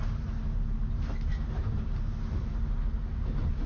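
Boat engine running steadily under way, a loud low drone heard from inside the wheelhouse.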